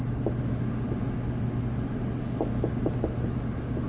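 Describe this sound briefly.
Dry-erase marker writing on a whiteboard: faint, scattered short squeaks and taps of the marker tip as letters are written.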